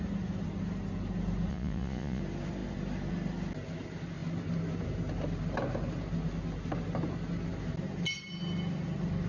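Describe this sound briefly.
Steady low mechanical hum of workshop background.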